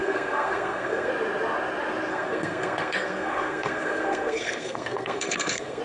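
Light clicks and taps of a plastic scoop and lid on a jar of powdered greens supplement as it is spooned into a glass of juice, with a quick cluster of clicks near the end. A faint steady high whine runs underneath and stops about three-quarters of the way through.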